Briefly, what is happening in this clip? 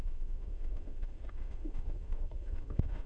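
Underwater sound heard through a GoPro's waterproof housing held just below the surface: a steady muffled low rumble of moving water with scattered clicks and knocks.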